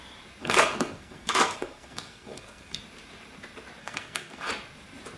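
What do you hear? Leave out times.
A cardboard subwoofer box being handled and opened on a table: scattered taps and rustles of cardboard.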